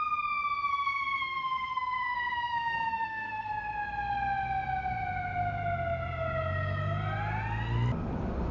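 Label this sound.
siren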